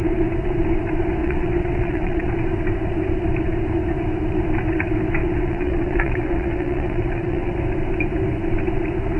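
Wood campfire crackling, with scattered small pops over a steady low hum.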